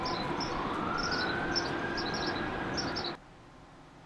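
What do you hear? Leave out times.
City street ambience: small birds chirping over a steady hum.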